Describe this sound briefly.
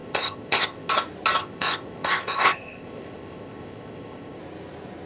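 Hand file rasping along the edges of a hand-forged mild-steel frying pan handle, taking off burrs.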